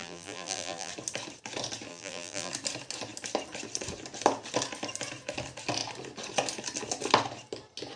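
Push-down spinning wire whisk beating creamed ghee and sugar in a bowl, its loops clattering against the bowl in a fast, uneven run of clicks as the baking powder is mixed in.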